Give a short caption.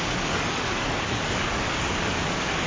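Waterfall rushing: a steady, even wash of water noise with no let-up.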